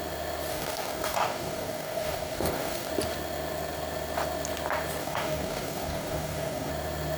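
Scattered light clicks and taps of wooden lace bobbins knocking together as they are handled during bobbin-lace work, about eight in all and the sharpest about 1.2 and 4.5 seconds in, over a faint steady hum.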